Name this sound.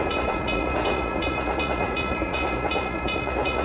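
crossing bell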